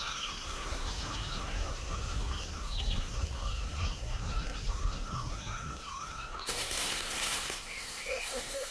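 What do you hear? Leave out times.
Outdoor bush ambience.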